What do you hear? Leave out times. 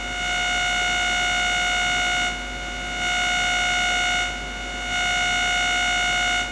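Three faint, long, steady beeping tones.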